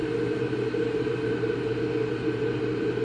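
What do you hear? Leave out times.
Steady background hum with no other sound.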